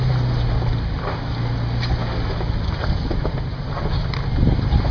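Off-road vehicle's engine running low and steady as it crawls over a rocky trail, with scattered knocks and clicks from the tyres on rock and the body working; it gets louder near the end.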